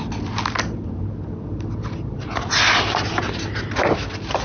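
Paper pages of a large hardcover picture book being handled and turned: a few soft clicks and rustles, then a paper swish of the page turning about two and a half seconds in.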